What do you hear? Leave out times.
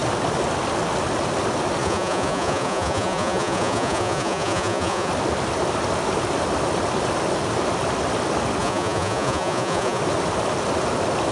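Creek water tumbling over rocks in a small cascade into a pool: a steady, unbroken rush.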